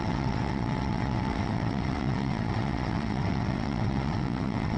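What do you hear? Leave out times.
Natural gas compressor station running loudly and without a break: a dense, steady low rumble with thin steady whining tones over it.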